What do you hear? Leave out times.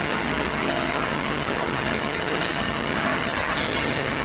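Factory machinery running around an injection moulding machine and its Wittmann take-out robot: a steady hum with a low held tone, broken by a few short clicks and hisses.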